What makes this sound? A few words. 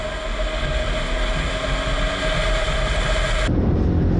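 motorcycle engine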